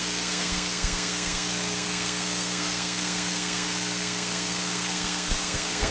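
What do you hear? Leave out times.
Steady electrical mains hum with hiss, from the hall's sound system or the recording chain.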